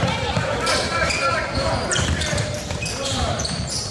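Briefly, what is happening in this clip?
Basketball game sounds in a large gym: a basketball bouncing on the hardwood floor amid players' footsteps, with voices calling out on and around the court.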